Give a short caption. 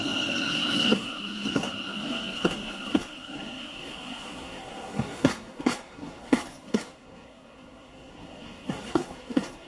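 London Overground electric multiple unit running alongside the platform. A rumble builds as it approaches.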